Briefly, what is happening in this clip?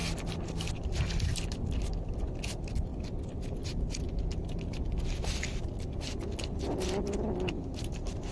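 A mother cat and her kittens eating wet food off cardboard: irregular wet chewing, smacking and licking clicks over a low steady rumble.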